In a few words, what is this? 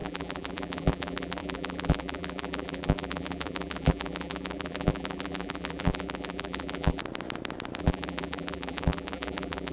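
electrical interference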